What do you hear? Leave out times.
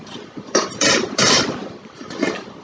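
Metal spoons and forks clinking and scraping against ceramic plates and a serving bowl during a meal.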